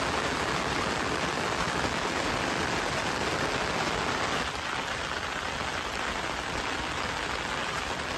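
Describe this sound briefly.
Heavy rain falling steadily, a dense even hiss.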